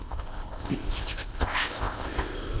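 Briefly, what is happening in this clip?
Hands handling a padded zip-up carrying case.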